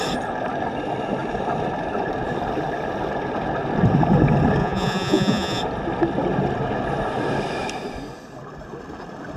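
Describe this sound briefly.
Scuba diver breathing through a regulator underwater.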